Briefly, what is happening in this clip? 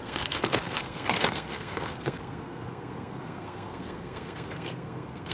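Thin paper wrapper of a pressed pu-erh tea cake crinkling as it is handled and opened inside its cardboard box.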